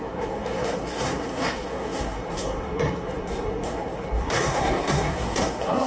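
A knife cutting the packing tape on a small cardboard box, with faint handling knocks, then a loud short cut or knock about four and a half seconds in and two smaller ones just after.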